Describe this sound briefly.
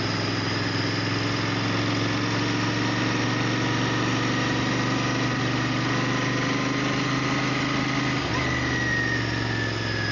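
Royal Enfield Interceptor 650's parallel-twin engine running steadily while the motorcycle is ridden.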